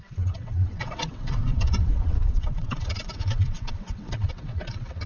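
A go-kart's steel rear bumper being bolted to the chassis: irregular metallic clicks and clinks of bolts and tools, with dull knocks as the bumper and bracket are handled.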